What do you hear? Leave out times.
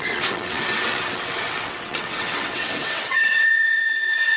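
Freight train cars rolling past close by, steel wheels rumbling on the rails.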